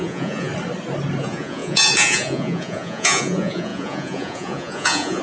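Metal spoon clinking against a stainless steel serving bowl as curry is spooned out: a pair of sharp clinks about two seconds in, another about a second later and one more near the end.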